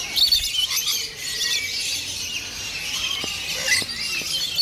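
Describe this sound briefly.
A flock of lories and lorikeets calling, many shrill squealing and screeching calls overlapping.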